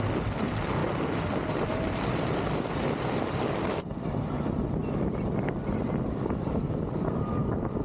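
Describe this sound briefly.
Ovaobike MCR-M electric motorcycle riding along a road, with heavy wind rush and road noise on the microphone.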